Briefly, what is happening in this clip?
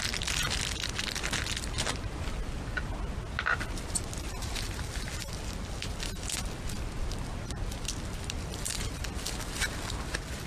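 Clear plastic bag crinkling and crackling as it is handled and torn open.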